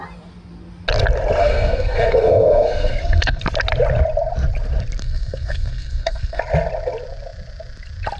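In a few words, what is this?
underwater water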